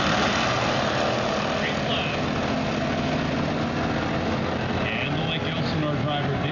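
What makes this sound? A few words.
race cars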